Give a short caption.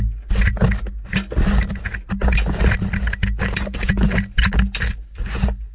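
Front-loading washing machine drum turning a load of laundry, heard from inside the drum: a run of rough scraping and rustling bursts as clothes tumble against and brush over the camera, over a low hum.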